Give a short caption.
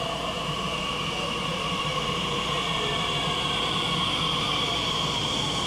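Bombardier Talent 2 (DB class 442) electric multiple unit braking into a station, its traction drive whining in slowly falling tones over a steady rolling rumble as it slows.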